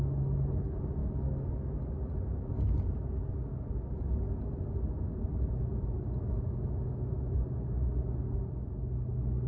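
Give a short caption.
Porsche 911 991.2 Carrera's twin-turbo flat-six and road noise while driving.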